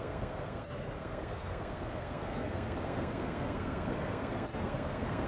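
California towhee giving sharp, high "tsip" call notes: two loud single chips about four seconds apart, with a couple of fainter notes between, over a steady low background hiss.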